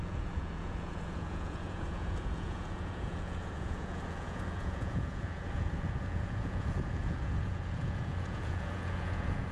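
Ford Ranger Raptor pickup driving on a gravel track: a steady low rumble of engine and tyres, with wind buffeting the microphone held at the open window.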